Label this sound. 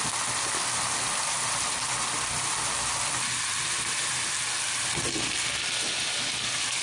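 frying food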